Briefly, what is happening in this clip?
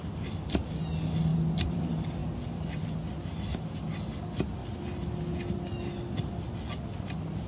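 A knife blade shaving curls off a stick of wood, with a few sharp clicks of the blade, over a steady high drone of insects such as crickets.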